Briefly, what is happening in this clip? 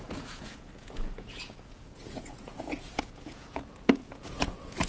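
Handling noise from plugging a power adapter's cord into a breast pump.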